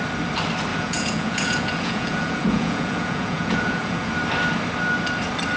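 Freight train of cement tank wagons rolling round a curve, a steady low rumble with scattered metallic clinks and a thin steady high tone that swells and fades. A single louder knock comes about two and a half seconds in.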